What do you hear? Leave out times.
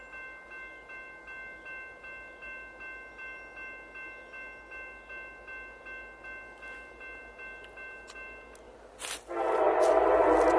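Railroad grade-crossing warning bell ringing in a steady rapid rhythm of high tones.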